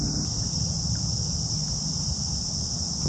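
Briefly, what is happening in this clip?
Steady high-pitched chorus of insects.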